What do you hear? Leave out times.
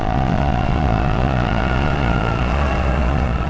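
Engine of an off-road utility vehicle running under way, its pitch shifting up and down.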